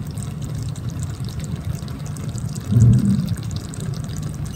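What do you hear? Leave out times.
Hot oil sizzling and crackling in a tray of fried eggplant and onions, a dense patter of fine crackles over a low steady hum.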